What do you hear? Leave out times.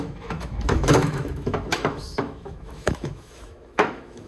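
Hotel room door being worked by its metal lever handle and opened, with clicks, knocks and handling rustle.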